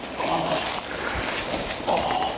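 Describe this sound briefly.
A person crawling through dry leaf litter on a forest floor, the leaves rustling and crackling.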